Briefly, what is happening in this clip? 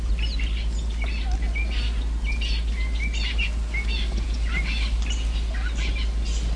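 Many birds chirping and calling, short high calls overlapping all through, over a steady low rumble.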